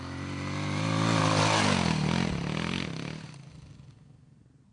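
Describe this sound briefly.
Two off-road motorcycles passing close by one after the other, each engine note growing louder as it approaches and fading as it goes.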